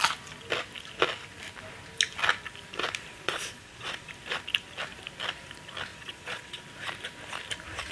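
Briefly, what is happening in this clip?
Close-up chewing and lip-smacking of a person eating rice mixed with chicken curry by hand, a steady run of short sharp mouth clicks that thins out a couple of times.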